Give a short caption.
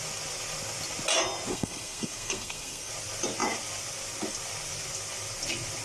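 Potato slices coated in water chestnut flour deep-frying in hot mustard oil over a high gas flame, a steady sizzle. Four or five short clatters of a slotted spatula against the kadhai stand out.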